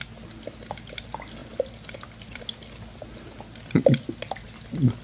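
A husky's teeth and tongue working against a drinking glass: faint scattered clicks and wet mouth sounds, with two louder short sounds about a second apart near the end.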